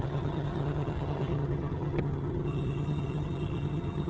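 Motorcycle engines idling steadily, with one sharp click a little past halfway.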